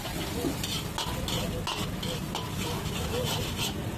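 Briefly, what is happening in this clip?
Eggs sizzling in hot oil in a large black iron wok as a steel ladle scrambles them.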